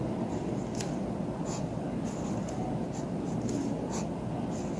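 Pencil writing on paper in a series of short, faint scratchy strokes, drawing fraction bars, numbers and signs.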